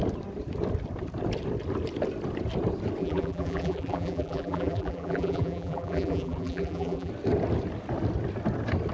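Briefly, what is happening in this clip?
Wind buffeting the phone's microphone, a steady gusty rumble, with many scattered light clicks and knocks mixed in.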